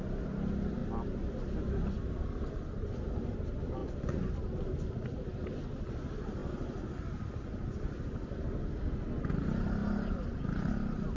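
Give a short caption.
Busy street ambience: people talking nearby over a steady low rumble of traffic.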